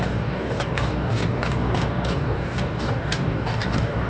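Tarot cards shuffled by hand: an irregular run of light card clicks, several a second.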